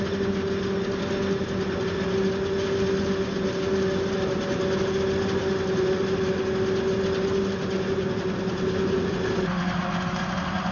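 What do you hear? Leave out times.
New Holland FR780 forage harvester and New Holland T7 tractor running steadily together while chopping maize into a trailer: a continuous droning machine hum.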